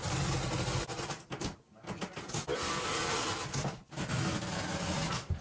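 Knife cutting through a corrugated cardboard box: scratchy slicing strokes with a few sharp clicks and short pauses between cuts.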